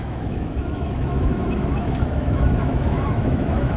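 Road traffic: a steady low rumble of cars crawling and idling in a heavy, nose-to-tail queue.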